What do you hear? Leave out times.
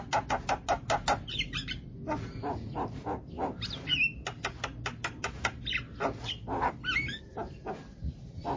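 Young Javan myna (jalak kebo) singing without pause: phrases of fast, rapidly repeated harsh notes and chatter, broken by short gaps.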